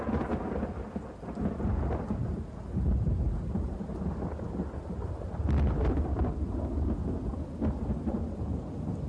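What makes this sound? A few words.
thunder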